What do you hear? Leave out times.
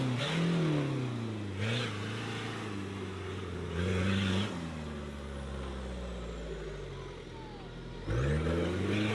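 Off-road trial buggy engines revving hard and repeatedly.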